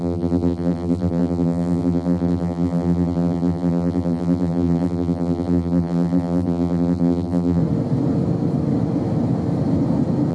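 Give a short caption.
Airbus A321 cabin noise heard from a window seat over the wing: steady engine and airflow noise with a constant hum, the aircraft on approach with its flaps extended.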